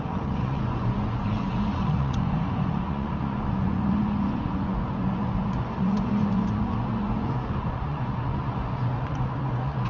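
Steady low hum of a car engine idling, heard from inside the cabin, with a few faint clicks from the plastic food pouch being handled.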